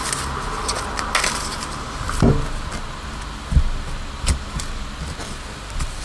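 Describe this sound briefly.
A deck of oracle cards shuffled by hand.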